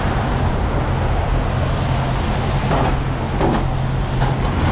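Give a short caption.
City road traffic, cars and buses passing close by, heard from a moving bicycle.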